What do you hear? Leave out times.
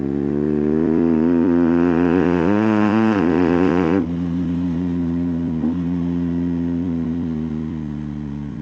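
2020 BMW R 1250 GS boxer twin through an SC Project titanium slip-on exhaust with its dB-killer fitted, heard from the rider's seat at speed. The revs climb hard through the gears, the pitch dropping suddenly at each upshift.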